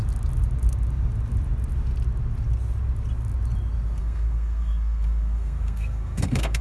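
Low steady rumble of a car driving slowly, heard from inside the cabin, with a few sharp clicks near the end.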